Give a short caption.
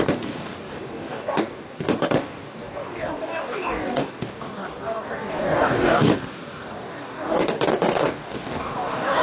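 Aerial fireworks bursting: a series of sharp bangs and crackles in irregular clusters.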